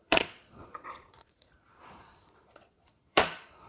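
Two sharp clicks about three seconds apart, with a few faint crackles between them, as tanghulu skewers with a hardened sugar coating are handled and set down in a clear plastic tray.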